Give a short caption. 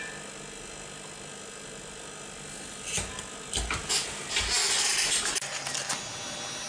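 Handling noise of a small circuit board and a plastic part being turned over and fitted together by hand: scattered light clicks and taps.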